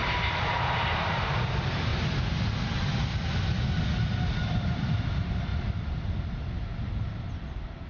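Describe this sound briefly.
Boeing 777-200LR's twin GE90 turbofan engines running at takeoff power on the takeoff roll: a loud, steady jet noise with a high fan whine that sinks slightly in pitch as the airliner passes.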